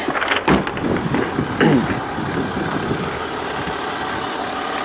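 Car engine idling steadily, with one short thump about half a second in.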